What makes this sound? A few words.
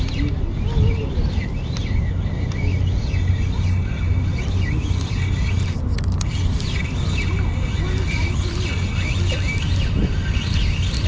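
wind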